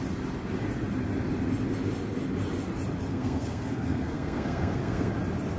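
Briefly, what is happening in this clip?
Freight cars of a mixed manifest train rolling past: a steady rumble and rattle of steel wheels on the rails.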